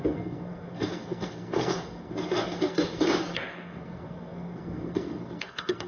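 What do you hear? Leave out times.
Kitchen dishes clattering against a countertop and a stainless steel pot.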